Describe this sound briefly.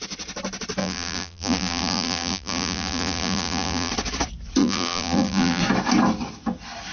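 Gloved hand wiping and scrubbing inside the rusty sheet-metal drum of a 1930s Pulvis-R insecticide duster, with rubbing and scraping against the metal in short strokes.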